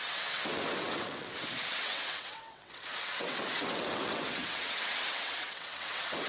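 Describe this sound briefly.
Fireworks finale barrage: shells bursting in quick succession with continuous crackling, loud throughout.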